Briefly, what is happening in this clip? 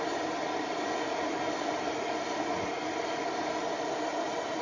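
Water boiling hard in the pot of a portable sauna steam generator, a steady rushing noise.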